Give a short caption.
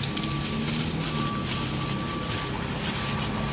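Aluminium foil and a plastic bag crinkling as tacos are wrapped for takeaway, over a steady low motor hum of vehicle traffic with a faint high whine.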